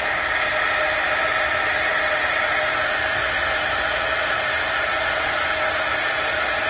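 Small handheld hot-air heat gun running steadily, its fan blowing hot air to shrink heat-shrink tubing over freshly soldered wire joints.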